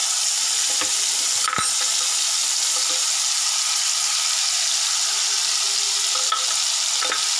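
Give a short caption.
Tamarind water with chilli powder and salt sizzling in hot oil in a pan, with the red chillies and curry leaves fried just before, as it is sautéed down. It is a loud, steady hiss.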